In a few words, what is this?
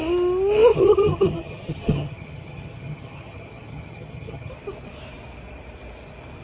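slap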